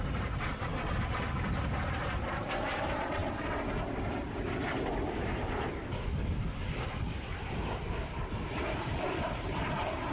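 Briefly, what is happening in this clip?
Kawasaki T-4 jet trainers flying over, their turbofan engines making a loud, continuous jet roar whose tone sweeps and shifts as they pass.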